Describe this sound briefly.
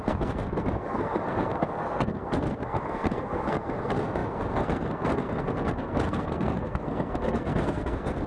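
Heavy wind buffeting the microphone from a moving passenger train, over the steady running noise of the coaches' wheels on the rails.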